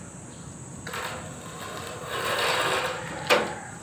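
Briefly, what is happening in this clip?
A few sharp knocks and clatters of work noise.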